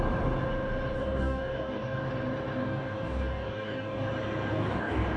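Slurry tanker's tractor-PTO-driven pump running steadily: a constant whine over the low rumble of the tractor engine.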